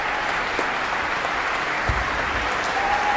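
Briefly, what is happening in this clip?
Applause with a few cheering voices right after a string orchestra's final chord.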